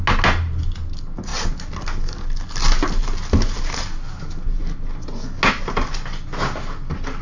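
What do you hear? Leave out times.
Hockey card packs and cards being handled: foil wrappers crinkling and tearing, with scattered sharp clicks as cards and a metal tin are picked up and set down.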